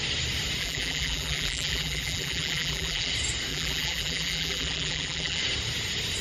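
Night chorus of crickets and other insects, a steady high trilling with faint short ticks every second or two, over a low steady rumble.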